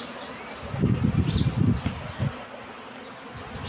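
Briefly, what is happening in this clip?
Honeybees buzzing around wooden beehives.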